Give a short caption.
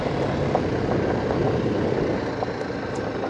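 Off-road motorcycle running along a gravel track: a steady engine note with tyre and wind noise.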